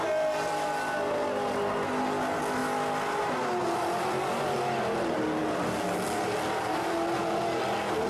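Lifted off-road Jeep's engine revving hard on a dirt course. Its pitch drops a little past a third of the way through, then climbs again.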